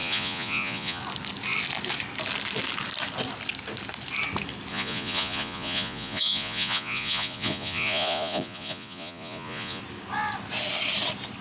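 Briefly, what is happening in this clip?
Wet, irregular squelching and squishing as ripe palmyra palm fruit pulp is squeezed and kneaded by hand in a steel bowl, with small clicks and sloshes.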